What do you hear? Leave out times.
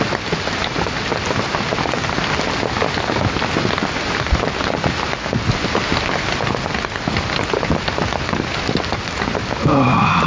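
Heavy rain falling steadily, a dense hiss of many small drops.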